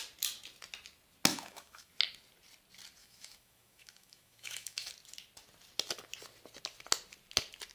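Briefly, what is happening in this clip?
Wrapper crinkling and tearing as the wrapper is peeled off a surprise egg's white plastic capsule.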